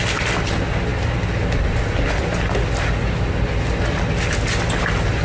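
A hand swishing and stirring soapy water in a basin to work up a lather: soft, faint sloshing with small scattered splashes.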